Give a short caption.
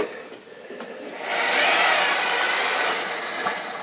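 Small electric motor of a model diesel locomotive whirring in two spells.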